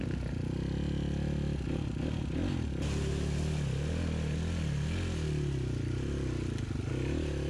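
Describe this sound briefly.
Enduro motorcycle engine heard from on the bike, revving up and down over and over as it rides off-road through mud and water.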